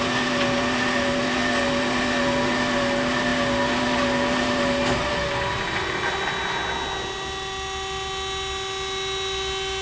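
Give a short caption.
Peerless VB-1820XL vertical band saw running, a steady machine hum with several constant tones from its three-phase motor and blade drive.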